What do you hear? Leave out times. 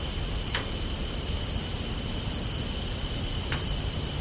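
A faint evening chorus of insects chirring steadily, several high trills overlapping, one of them pulsing rapidly.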